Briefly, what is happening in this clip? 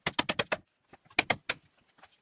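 Spruce boards being handled and fitted together on a workbench.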